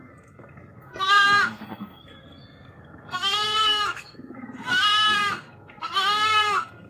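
Sheep bleating: four separate bleats, each lasting most of a second, with short gaps between them.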